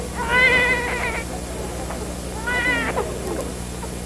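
A baby crying faintly in two short wavering cries, the first about a second long, the second briefer about three seconds in.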